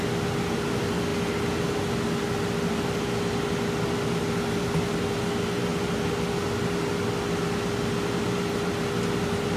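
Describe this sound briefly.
Steady machine hum with one held mid-pitched tone, unchanging throughout.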